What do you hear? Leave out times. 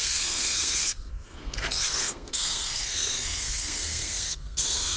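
Aerosol spray paint can hissing in long bursts with short breaks, spraying paint onto the steel side of a freight car.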